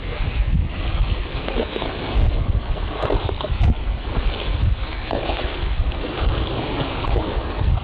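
Wind buffeting the microphone: a loud, continuous low rumble, with scattered short knocks and clicks through it.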